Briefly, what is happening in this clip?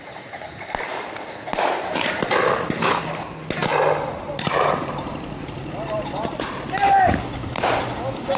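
Shotgun shots fired at driven pheasants, a dozen or more sharp reports spaced unevenly, some in quick pairs, each trailing off in a short echo.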